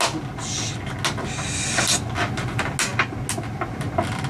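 Chopsticks clicking and tapping against a small sauce dish while soy sauce and wasabi are stirred: a handful of sharp clicks about a second apart, with short rustling noises in between.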